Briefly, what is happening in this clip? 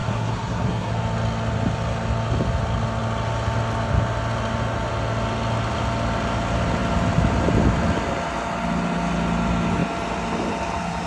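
Case 730 tractor's four-cylinder gas engine running steadily as the tractor drives.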